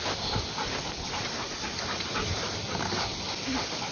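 Male Rottweiler panting faintly.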